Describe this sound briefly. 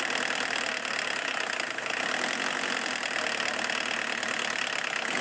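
Turbo-diesel engine running, kept going by a hand on the injection pump's throttle because it will not run at idle on its own.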